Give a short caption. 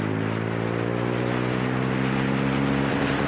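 TVS Raider 125 motorcycle's single-cylinder engine running under way through an aftermarket exhaust, holding a steady pitch.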